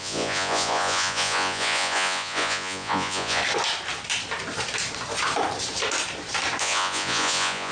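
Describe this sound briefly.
Five-week-old Rhodesian Ridgeback puppies playing on a vinyl tile floor: a continuous irregular patter of claws clicking and scrabbling on the hard floor, with occasional small puppy whimpers.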